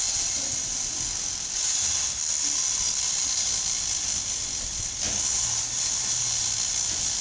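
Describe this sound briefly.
Street traffic: vehicle engines running with a low rumble, over a steady high-pitched hiss, with a few brief knocks.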